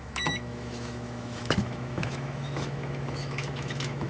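Emerson microwave oven's keypad beeping once, then the oven starting up with a steady running hum. A couple of clicks come just before two seconds in, and the hum grows louder right after.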